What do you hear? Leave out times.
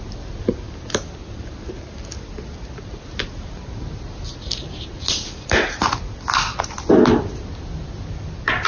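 Close handling sounds: scattered sharp plastic clicks and taps, with a few short soft scrapes and squishes, as a plastic lip-shaped cosmetic case is handled and its orange contents are scraped out with a plastic spatula into slime.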